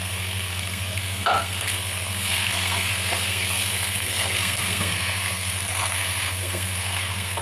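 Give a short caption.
Spinach leaves and potato pieces sizzling in a hot kadai while a spatula stirs and scrapes them.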